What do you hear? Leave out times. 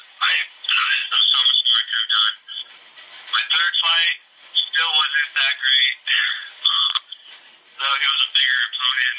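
Speech only: a voice talking in phrases with short pauses, sounding thin and tinny as if over a phone line.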